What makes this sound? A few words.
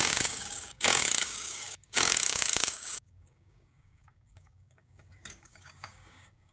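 impact driver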